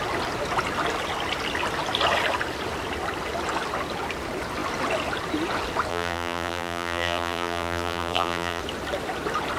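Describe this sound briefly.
River current flowing along a grassy bank.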